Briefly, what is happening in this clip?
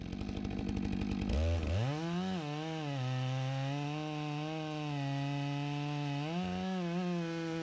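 Chainsaw fitted with a long bar, revved in several short blips.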